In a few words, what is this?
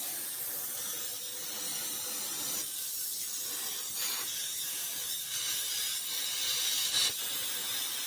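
welding torch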